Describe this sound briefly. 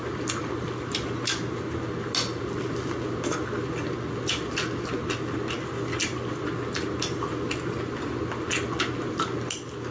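Eating sounds: biting and chewing corn on the cob, with many scattered short sharp clicks over a steady faint hum.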